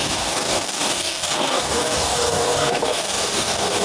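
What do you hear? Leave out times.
Milwaukee cordless drill boring an 11/32-inch bit into the sheet metal of a tailgate, with a high squeal from the bit cutting metal that rises and falls.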